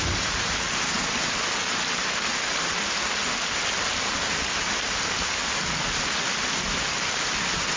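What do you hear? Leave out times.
Heavy rain falling steadily.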